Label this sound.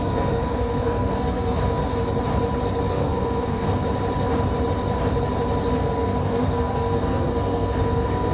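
washing machine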